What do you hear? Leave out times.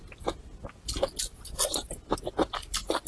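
Close-miked chewing of a pan-fried green chili pepper.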